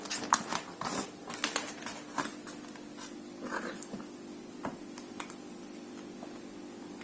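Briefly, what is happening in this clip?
Irregular scuffles, patters and sharp clicks of a hairless cat pouncing and scrambling on a carpet after a ribbon toy, busiest in two spells, over a steady low hum.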